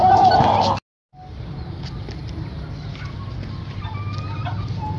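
Chickens clucking. A loud cry fills the first second and stops abruptly; after that come short, faint clucks over a low steady hum.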